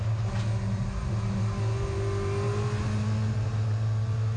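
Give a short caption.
1964 Mini Cooper S race car's BMC A-series four-cylinder engine on SU carburettors, heard from inside the cabin at racing speed. It runs loud, the revs climbing slowly.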